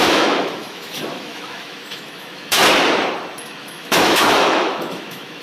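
Three pistol shots from a Glock at an indoor range: one right at the start, then two more about three seconds in, a second and a half apart. Each shot rings on for about a second in the range's echo.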